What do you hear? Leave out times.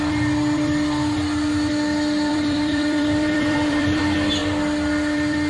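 CNC router spindle running at a constant high speed while its bit cuts through a 10 mm sheet. A steady, unchanging whine sits over a rough low rumble of cutting.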